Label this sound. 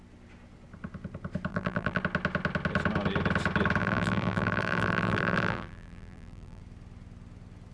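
subwoofer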